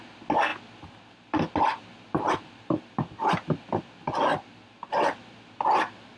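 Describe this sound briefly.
Cardboard trading-card boxes being handled on a tabletop: a long run of short taps and knocks, with rubbing and scraping as boxes are shifted and slid about.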